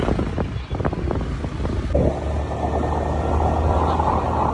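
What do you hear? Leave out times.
Wind rushing and buffeting on a phone's microphone carried on a moving scooter, over engine and road noise.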